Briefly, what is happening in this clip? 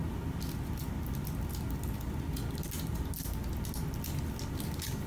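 Steady low background rumble, with a faint steady hum and scattered small clicks and crackles throughout; a few sharper ticks stand out.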